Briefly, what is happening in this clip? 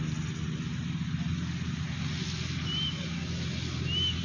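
A steady low engine drone.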